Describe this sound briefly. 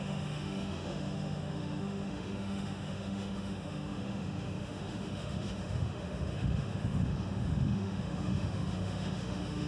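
A steady low engine hum with wind on the microphone.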